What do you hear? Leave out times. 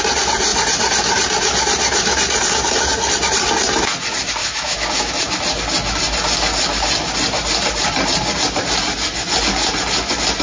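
Raw potatoes being grated on a metal box grater into a metal pot.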